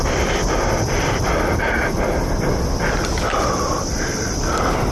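A faint, steady high-pitched buzz with quiet breathing under it. Near the end, footsteps scuffle on rocky ground as a man starts to move off.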